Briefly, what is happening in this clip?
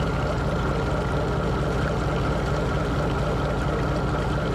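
A wooden fishing boat's diesel engine running steadily under way: an even low drone over the wash of water along the hull.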